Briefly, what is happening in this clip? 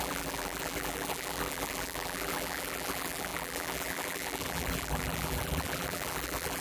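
Heavy rain falling onto standing floodwater, a steady hiss.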